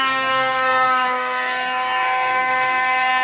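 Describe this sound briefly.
Delta benchtop thickness planer whining, its pitch sagging a little as the board feeds through.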